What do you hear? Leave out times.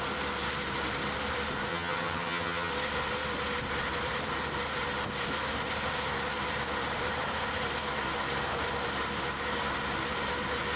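Hydroseeding machine's engine and slurry pump running with a steady drone and hiss while the green slurry sprays from the hose.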